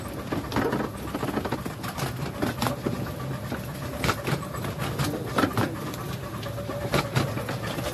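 Narrow-gauge steam train running along the track, heard from its carriage: a steady rumble with irregular sharp clicks from the wheels and rail joints.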